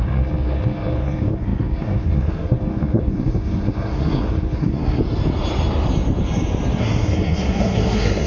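Airliner flying in low overhead, its engine noise growing louder as it approaches, with a high whine building in the second half.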